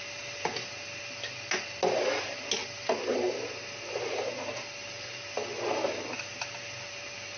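A spoon and pot handled while spices are stirred into meat and water: a few sharp taps and clicks, the loudest about two seconds in, then three spells of soft scraping and rubbing. A faint steady hum runs underneath.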